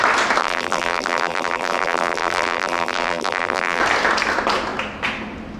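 Audience applauding, a dense patter of many hands clapping that dies away near the end.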